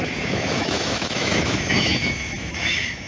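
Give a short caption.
Freight train tank cars rolling past on a curve: a steady rumble of wheels on rail with wheel flange squeal and occasional clacks over rail joints.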